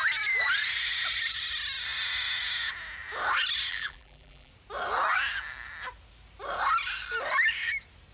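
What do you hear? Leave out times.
Japanese macaques screaming.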